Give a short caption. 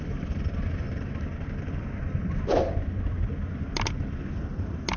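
A few sharp knocks.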